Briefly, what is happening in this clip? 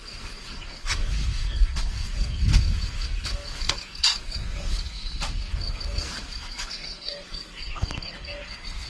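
Outdoor ambience.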